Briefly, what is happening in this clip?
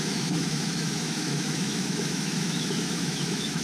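Steady forest ambience: an even rushing noise of wind through the trees.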